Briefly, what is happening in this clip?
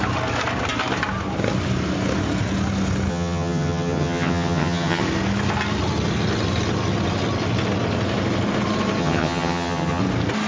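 Off-road vehicle engines.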